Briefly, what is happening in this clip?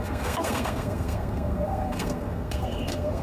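Birds calling in the open, with short high calls a few times and lower curving notes, over a steady low hum.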